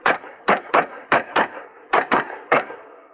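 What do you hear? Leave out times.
AR-style semi-automatic carbine firing a stage: about two dozen sharp rifle shots in quick pairs and short strings.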